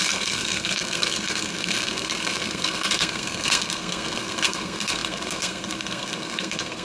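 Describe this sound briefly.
Chopped tomatoes with a little water simmering under a glass lid in a stainless pan, with faint crackling and spattering.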